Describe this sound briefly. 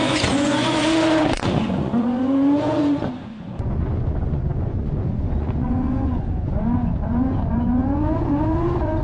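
Audi S1 rally car's turbocharged five-cylinder engine revving hard on dirt, its pitch climbing and dropping back sharply at each gear change, again and again.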